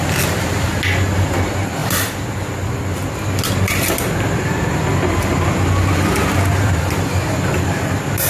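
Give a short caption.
Eggs being cracked one after another against the rim of a stand mixer's plastic bowl: a string of sharp taps and cracks at irregular intervals.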